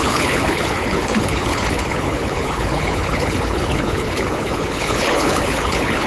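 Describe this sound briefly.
Steady rushing of river current, the Kenai flowing past a wader standing in it, with a few faint short clicks scattered through.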